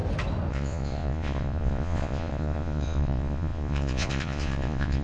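Light metallic clinks and clicks, a couple ringing briefly, as a sheet-metal brake dust shield is handled and fitted over a new front wheel hub, with a quick flurry of clicks about three and a half seconds in. A steady low rumble runs underneath.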